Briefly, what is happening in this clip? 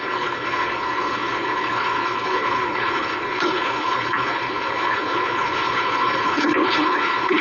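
A heated Phillips screwdriver being pushed through the wall of a plastic jug to make an air hole.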